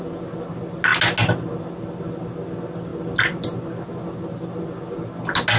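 Watercolour brush scrubbing wet paint in short strokes, in three brief scratchy clusters: about a second in, around three and a half seconds in, and near the end.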